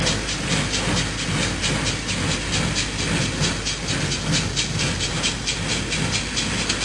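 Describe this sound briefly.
Tractor-drawn small square baler at work, its plunger packing straw with a fast, steady clatter over the running diesel engine of the Ursus C-360 tractor pulling it. The sound slowly fades as the rig moves away.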